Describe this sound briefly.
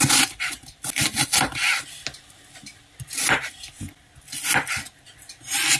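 Chef's knife slicing an onion on a bamboo cutting board: crisp cuts through the onion and the blade knocking the board at irregular intervals.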